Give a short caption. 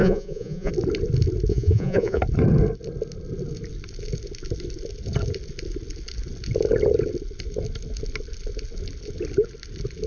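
Muffled water sloshing and bubbling, picked up by a camera in the water during a spearfishing dive, in irregular surges with a few louder gushes.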